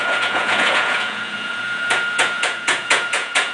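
A toy tool banging on a plastic toy workbench: a quick run of about seven sharp knocks over a second and a half, about halfway through. A steady high-pitched whine runs underneath.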